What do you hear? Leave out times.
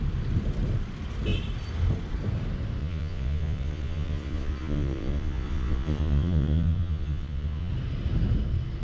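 Wind buffeting the microphone and road rumble from an electric scooter riding through city traffic, a steady low rumble that rises and falls.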